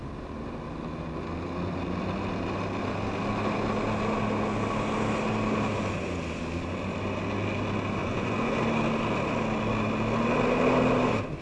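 Personal watercraft engine running at high throttle to pump water up the hose to a flyboard, with the steady rush of water spraying from the board's jets. The engine and the spray cut off suddenly near the end.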